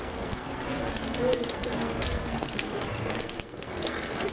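Light rain pattering with a steady crackle over a large, quiet crowd, with a few faint murmured voices.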